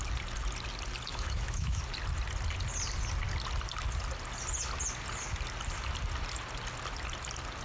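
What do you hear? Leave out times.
Running stream, a steady rush of water.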